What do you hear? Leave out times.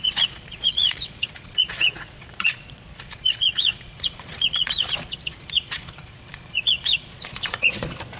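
Barred Rock chicks peeping in several runs of quick, short, high cheeps, over frequent small taps and rustles from the chicks pecking and scratching in wood shavings.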